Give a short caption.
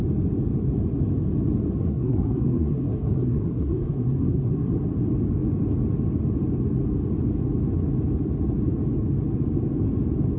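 Steady low rumble inside the cabin of a Boeing 737-900 in its climb after takeoff: the CFM56-7B engines at climb power mixed with airflow noise.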